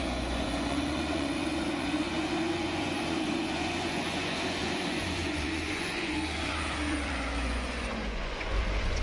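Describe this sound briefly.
Diesel engine of a light truck loaded with oil palm fruit bunches, labouring as it climbs a muddy slope.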